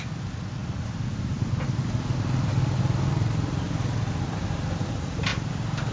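Low engine rumble of a passing motor vehicle, swelling in the middle and easing off again. Two short high chirps near the end.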